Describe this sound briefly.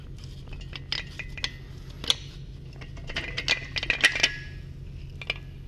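Steel engine internals, a piston and connecting rod from a Toyota 2AR-FE, clinking and tapping against metal as they are handled and pulled from the engine block.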